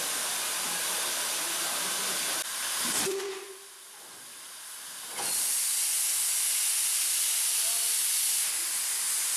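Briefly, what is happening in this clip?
BR 50 steam locomotive venting steam from its cylinder drain cocks.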